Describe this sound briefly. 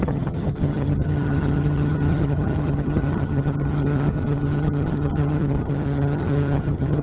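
A 50 hp outboard motor on a 13 ft aluminium boat running at speed with a steady engine note, under wind buffeting the microphone and water rushing and slapping against the hull.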